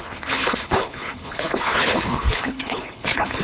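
Scattered sharp crackles and rustles, with short low calls from an animal repeating every second or so.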